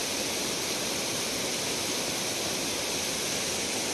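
Fast-flowing mountain river rushing over rocks in whitewater rapids: a loud, steady wash of water.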